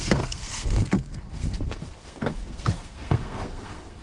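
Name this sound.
car door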